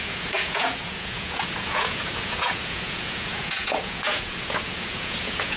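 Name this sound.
knocks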